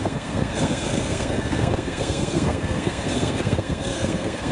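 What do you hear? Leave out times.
Electric go-kart's Motenergy ME0708 motor whining under power, mixed with tyre and wind rumble.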